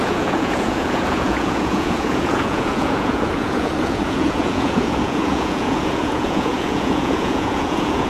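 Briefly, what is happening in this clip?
Steady rush of a small stream, with water pouring out of a concrete culvert into a pool.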